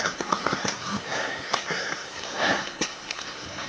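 A person breathing hard, a loud breath roughly every second, while walking on a steep forest slope. Footsteps crunch on dry leaf litter and loose stones and snap small twigs in quick, sharp clicks between the breaths.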